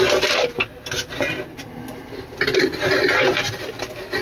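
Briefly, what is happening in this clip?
Paper and packaging rustling as an instruction booklet and a paper envelope are handled in a cardboard model-kit box, with light taps of thin laser-cut wood sheets and strips being shifted.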